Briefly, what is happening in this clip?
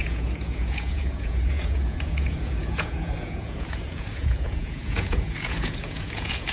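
Plastic bag crinkling and rustling in scattered short crackles as a hand handles cut watermelon pieces inside it.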